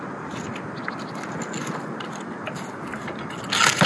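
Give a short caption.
Dry wooden branches cracking and knocking, a few sharp cracks over a faint outdoor hush.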